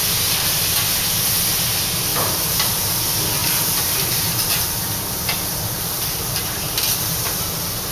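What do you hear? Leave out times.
Liquid poured from a jug onto a hot steel teppanyaki griddle around shrimp, hissing loudly as it flashes to steam.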